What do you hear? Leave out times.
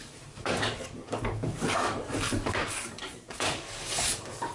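Sheets of heavy black Stonehenge paper sliding and rubbing over the wooden bed of a board shear while they are cut into folios. About four bouts of knocks and clatter come as the sheets are butted against the gauge, the blade is worked and the cut pieces are handled.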